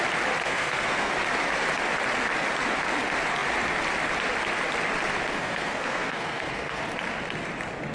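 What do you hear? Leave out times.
Audience applauding in a concert hall.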